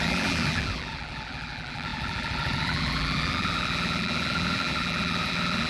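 Ducati Multistrada 1100S's air-cooled L-twin revved with one quick throttle blip that falls back toward idle. About two seconds in, the revs climb gradually and are then held steady at a raised engine speed.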